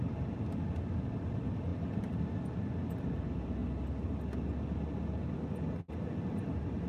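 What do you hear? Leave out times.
Steady road and engine noise inside the cabin of a moving car.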